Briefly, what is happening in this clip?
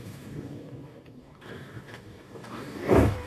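Traxxas X-Maxx electric RC monster truck running, its brushless motor and drivetrain whining steadily.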